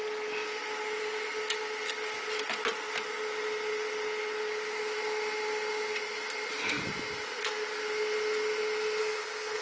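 The cooling fan of a 36-volt, 6-amp DC power supply running steadily: a constant hum over a rush of air. A few sharp clicks come from wire leads being handled at its output.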